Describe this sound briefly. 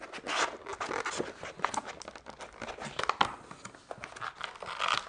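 Stiff plastic blister packaging crinkling, with irregular clicks and snaps, as a multimeter is worked free of it by hand.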